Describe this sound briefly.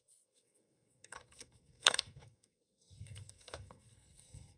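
Small screwdriver working screws out of a plastic Seiza Blaster toy's shell, with runs of quick ticking clicks. Between them come scattered clicks and knocks of the hard plastic parts being handled.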